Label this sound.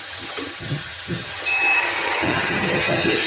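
embroidery machine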